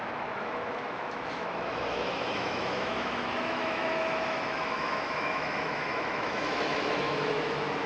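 City traffic on a shared tram-and-bus lane: a tram and several city buses passing close by, with a steady rumble and a faint motor whine. The noise swells in the second half as the buses come near.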